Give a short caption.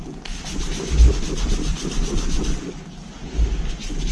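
Small metal parts clinking and a plastic chainsaw sprocket cover knocked about while dried sawdust is picked out of it.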